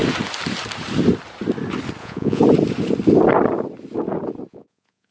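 Wind buffeting the microphone in uneven gusts while a person walks through alpine grass. It cuts off suddenly near the end.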